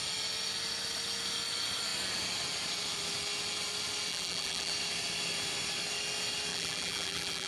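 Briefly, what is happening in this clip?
Handheld electric tile cutter running and cutting along a floor tile to rip off an 8 cm skirting strip: a steady motor whine over a high grinding hiss.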